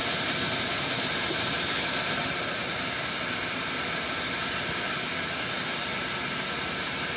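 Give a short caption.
Electric kitchen blender running continuously, a steady motor whine over a noisy rush, blending onions, garlic and lemon.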